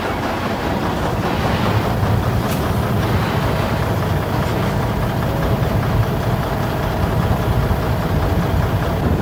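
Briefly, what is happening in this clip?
Diesel engines of heavily loaded semi trucks running on the road.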